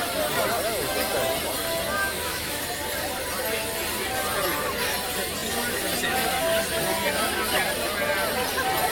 The Street, South Stoke, UK - Crowning the May Queen
This is the sound of the Kennet Morris Men and the children of South Stoke Primary School crowning the May Queen and officially declaring the beginning of the summer.